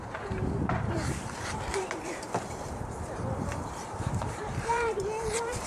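Skate blades and a skating-aid frame scraping and tapping across ice: a low steady hiss with a few sharp clicks. A child's short high voice sounds near the end.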